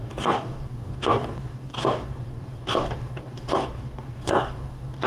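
Chef's knife chopping poblano pepper into large dice on a plastic cutting board: seven even strokes, about one every eight-tenths of a second.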